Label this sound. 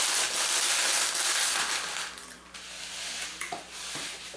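paper wrapper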